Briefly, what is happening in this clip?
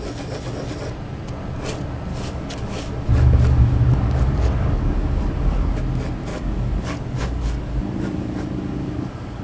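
Graphite pencil drawing on paper: a run of short, scratchy sketching strokes as the outline of a face and its guidelines are laid down.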